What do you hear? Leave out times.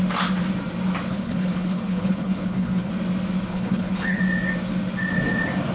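Tram interior at a stop: a steady low hum.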